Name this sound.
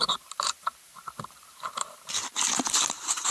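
metal file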